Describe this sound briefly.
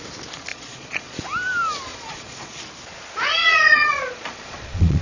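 Cat mewing: two short, thin, high calls that fall in pitch, typical of newborn kittens.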